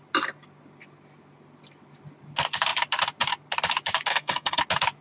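Typing on a computer keyboard: a quick run of keystrokes lasting about two and a half seconds, with a brief pause partway through. A short noise comes just before, near the start, and a low steady hum runs underneath.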